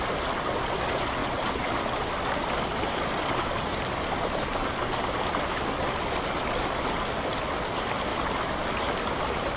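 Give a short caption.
Running water: a steady rushing noise.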